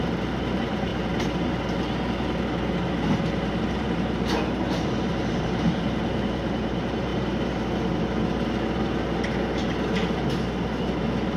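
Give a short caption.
Engine of the Ferris wheel's power unit running steadily.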